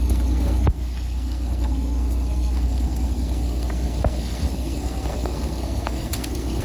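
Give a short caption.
Steady low rumble of a fishing boat's engine running, with rain falling and a few sharp taps scattered through.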